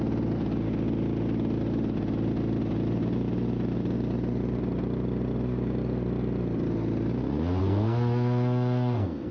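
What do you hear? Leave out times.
DLE 55RA single-cylinder two-stroke gas engine turning a 22x8 propeller on a large RC model plane, just hand-started and idling steadily.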